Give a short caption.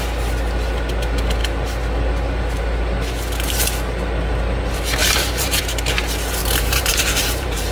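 Scattered small clicks and scrapes of hand soldering work on a circuit board, over a steady low hum.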